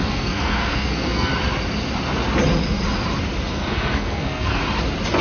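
Loading shovel running with its bucket being worked: a steady low mechanical rumble, with a couple of brief knocks.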